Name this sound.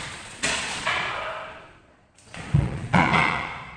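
keprak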